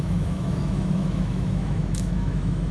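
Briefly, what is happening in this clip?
A steady low background rumble.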